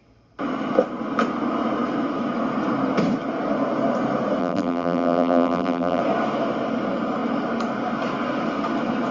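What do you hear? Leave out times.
Steady outdoor background noise, like traffic or wind on a camcorder microphone, with a few scattered clicks.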